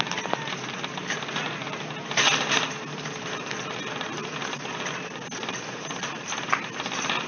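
Metal shopping cart rattling and clicking as it is pushed across a concrete floor, amid shop noise, with a short louder burst of noise about two and a half seconds in.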